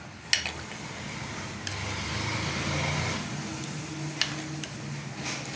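A metal ladle moving through egg curry in a clay pot, with a few light knocks against the pot, over a low steady rumble that swells in the middle.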